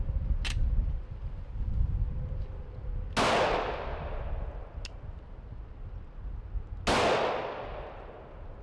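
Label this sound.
pistol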